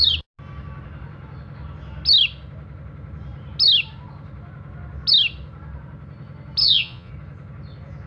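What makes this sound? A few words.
white-eye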